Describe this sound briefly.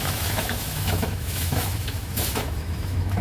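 Rummaging through cardboard boxes and plastic bags inside a metal dumpster: irregular rustling with scattered knocks and bumps.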